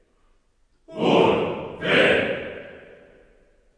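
Tenors and basses of a choir shouting in unison at no set pitch, like battle shouts: two short shouts about a second apart, each dying away in the studio's reverberation.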